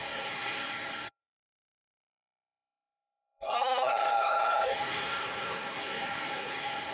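After the sound cuts out for about two seconds, a loud whistle blast of several notes sounding together as a chord is held for about a second. A steady hiss runs before and after it.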